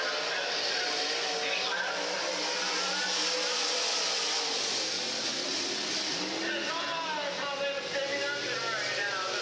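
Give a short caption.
Pro Stock dirt-track race cars' V8 engines racing around an oval, their pitch rising and falling as they accelerate down the straights and lift into the turns.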